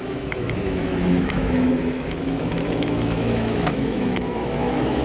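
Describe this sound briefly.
A motor vehicle engine running steadily, its pitch wandering slightly, with a few light clicks as a screw is driven by hand through a small steel bracket into the plastic seat base.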